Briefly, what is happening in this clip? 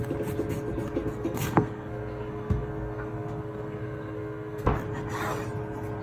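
Chef's knife cutting through a white bitter gourd on a wooden cutting board: faint crunching, scraping cuts and small knocks of the blade on the board.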